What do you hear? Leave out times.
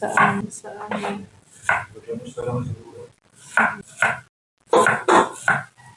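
Chef's knife slicing a peeled daikon radish into rounds on a wooden cutting board: about a dozen light knocks of the blade meeting the board, at an uneven pace with short pauses.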